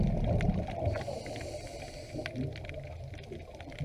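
Muffled underwater sound picked up by a diver's camera: a low rumbling, loudest at the start and easing off, with scattered faint clicks.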